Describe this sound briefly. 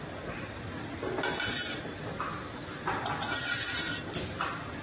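A steel spoon clinking and scraping against a stainless steel pressure cooker and a plastic jar, in a few faint, separate clatters.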